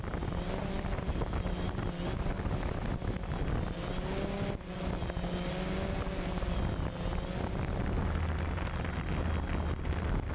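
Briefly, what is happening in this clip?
DJI Phantom quadcopter's electric motors and propellers whirring steadily, heard from its own onboard camera, with wind rushing over the microphone and the motor whine wavering in pitch as it manoeuvres.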